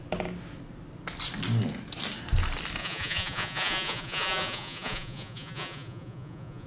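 Trading card pack wrapper crinkling and tearing as it is opened by hand, for about four and a half seconds, loudest about midway.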